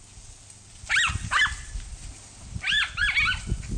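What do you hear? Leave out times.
A small Yorkie-Chihuahua mix dog yapping in short, sharp barks as she chases the spray from a garden hose.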